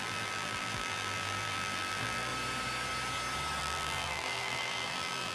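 Electric hot-air blower running steadily with a high fan whine, heating a heat-shrink sleeve so that it shrinks onto a motorcycle fork tube.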